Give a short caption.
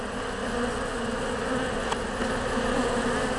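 Honey bees buzzing in a steady, dense hum at the hive entrance.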